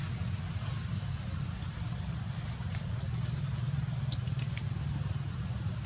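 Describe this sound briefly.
Steady low rumble of road traffic.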